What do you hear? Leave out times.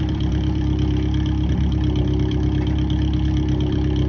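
1978 Toyota Corona's straight-piped engine idling steadily.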